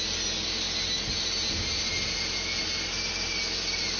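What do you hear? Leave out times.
Handheld electric angle grinder grinding a weld on a steel pipe joint, its high whine wavering as it is pressed against the metal and eased off.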